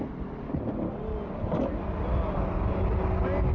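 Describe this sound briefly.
Sports car engines pulling hard at freeway speed.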